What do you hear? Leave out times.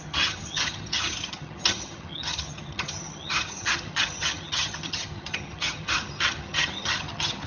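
Hand socket ratchet clicking in quick runs of strokes as it snugs up the propeller hub bolts, which have 13 mm heads.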